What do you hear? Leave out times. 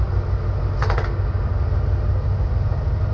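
Silver Fern diesel railcar running, heard from the driver's cab.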